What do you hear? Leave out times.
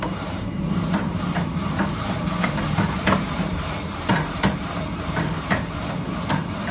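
Home-built magnet-and-linkage 'ornithopter engine', its electric-driven flywheel and crank running with a steady low hum.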